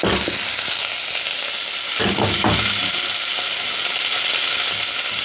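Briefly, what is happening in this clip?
Sliced onions sizzling in hot oil in a stainless steel pot: a steady frying hiss.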